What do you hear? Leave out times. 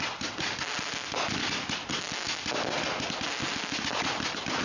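Backyard consumer fireworks going off in quick succession: a dense stream of bangs and crackling.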